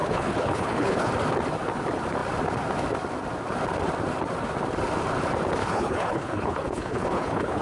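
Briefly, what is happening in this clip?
Strong wind buffeting the microphone: a continuous rough rushing noise, crackling with gusts.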